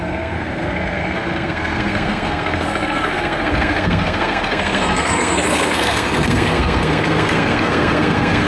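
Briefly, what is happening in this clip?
2010 Peterbilt garbage truck with a Wayne Curbtender automated side-loader body, its diesel engine running as it pulls up to the curb and works its arm.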